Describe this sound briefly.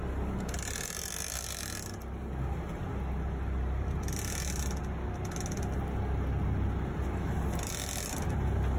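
Gold lever-drag big-game fishing reel being cranked hard against a hooked bigeye tuna.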